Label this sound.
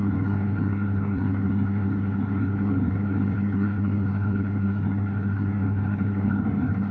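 microwave oven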